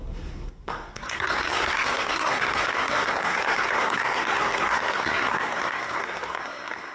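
A small seated audience applauding: the clapping starts about half a second in, swells to full strength within half a second, and fades away near the end.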